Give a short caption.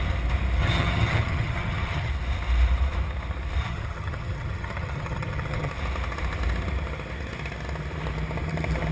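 A column of motorcycles riding slowly past, their engines running over a heavy low rumble.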